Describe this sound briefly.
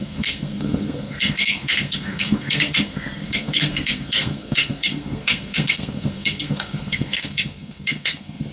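Mustard seeds popping in hot sesame oil.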